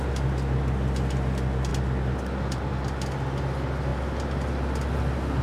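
Steady engine drone and road noise inside a bus cabin cruising at freeway speed, with a low hum and a few faint ticks.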